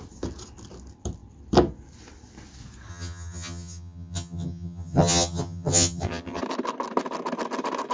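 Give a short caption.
Ratchet wrench undoing the bolts that hold a car bumper: scattered sharp clicks and knocks of the tool on the fasteners.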